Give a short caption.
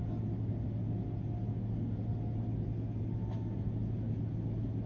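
Steady cabin rumble inside a Boeing 777-300ER on the ground before takeoff, its GE90 engines running at low thrust, with a strong low hum.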